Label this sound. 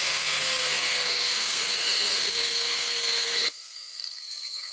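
angle grinder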